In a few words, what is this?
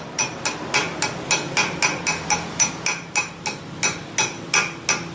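hammer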